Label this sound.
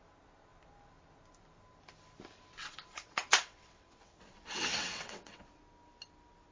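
kitchen torch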